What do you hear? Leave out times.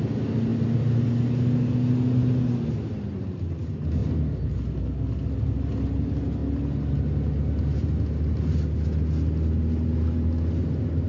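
Minibus engine and road noise heard from inside the moving cabin, a steady low drone.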